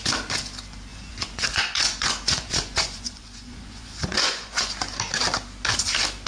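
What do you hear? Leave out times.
Tarot deck being shuffled by hand: the card edges flick past each other in short runs of rapid clicks, with brief pauses between runs.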